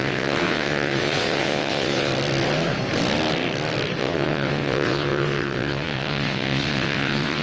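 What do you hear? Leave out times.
Several motocross bikes racing, their engines revving up and down through the gears with engine notes rising, falling and overlapping.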